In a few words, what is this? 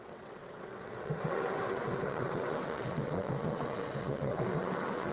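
train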